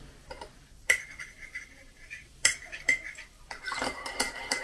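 A ceramic mug set down on the table with a thump, then a metal teaspoon clinking against the inside of the mug: two single taps, then a quick run of stirring clinks near the end.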